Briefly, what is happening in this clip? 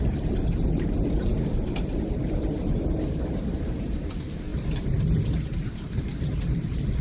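Thunderstorm.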